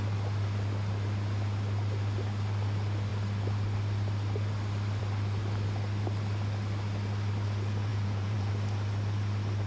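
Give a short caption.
Pontoon boat's outboard motor running steadily at cruise, a constant low drone under the even rush of water and wind.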